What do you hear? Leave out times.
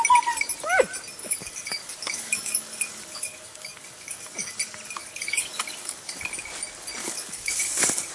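Hare hound working the scent on a hillside, its collar bell jingling steadily as it moves.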